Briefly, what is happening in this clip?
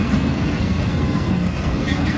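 Double-stack intermodal freight train's loaded well cars rolling past at speed: a steady low rumble of steel wheels on rail, with scattered clicks.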